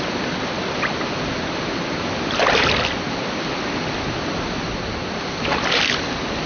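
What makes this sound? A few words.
stream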